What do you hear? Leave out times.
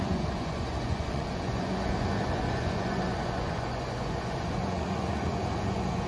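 Fendt 942 Vario tractor's diesel engine running steadily as it pulls a silage trailer over the silage clamp, its note rising and falling slowly.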